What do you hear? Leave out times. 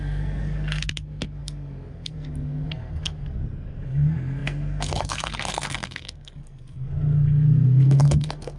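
A car's tyre rolling over and crushing plastic objects such as a wire birdcage and a computer mouse, with clusters of sharp cracks and crunches. The car's engine runs steadily at idle underneath.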